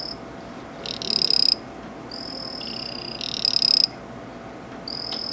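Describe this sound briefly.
Poison dart frog calling again and again.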